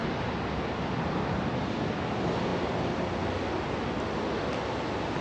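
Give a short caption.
Steady wind rushing on the microphone over the hiss of street traffic.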